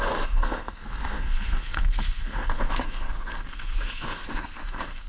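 Wind buffeting the microphone in gusts, with irregular footsteps and rustling through grass and brush.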